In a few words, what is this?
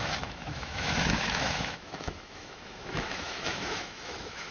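sleeping bag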